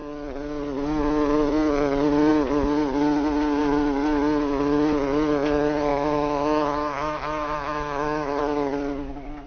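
Wasp buzzing: one steady droning buzz that wavers slightly in pitch, fading in at the start and fading out near the end.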